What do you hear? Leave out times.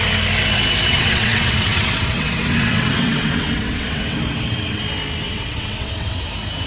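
Align T-Rex 700E DFC electric RC helicopter flying, running on a 12S LiPo: a steady high whine from the motor and drive over the whirr of the rotor blades.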